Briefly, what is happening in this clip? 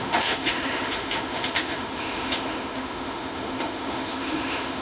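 Steel parts of a lathe's compound slide handle and end nut clinking as they are fitted by hand.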